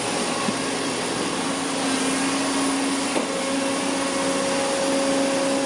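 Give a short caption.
Kobelco SK140 hydraulic excavator's diesel engine running under load as it digs and swings soil into a dump truck.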